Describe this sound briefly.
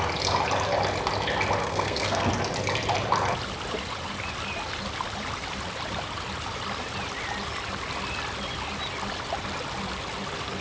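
Running water.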